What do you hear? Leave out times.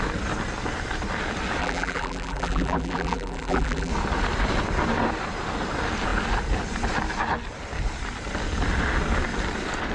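Mountain bike rolling fast down a dry dirt trail: steady tyre noise and wind rush, broken by scattered knocks and rattles as the bike runs over rough ground and rocks.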